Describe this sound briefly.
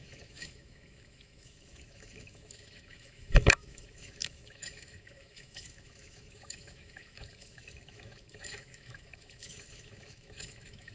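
Choppy water lapping and splashing against a sea kayak's hull as it is paddled, with irregular small splashes and ticks throughout.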